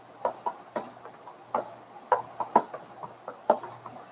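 Typing on a computer keyboard: about a dozen short, irregularly spaced key clicks.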